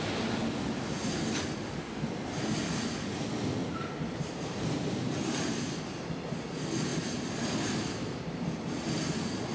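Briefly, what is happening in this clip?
A long container freight train passing close by. Its loaded container flatcars make a steady heavy rumble, with a repeated clatter of wheels over the rail joints.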